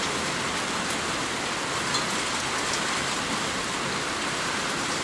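Light rain falling steadily, with a few faint drop ticks.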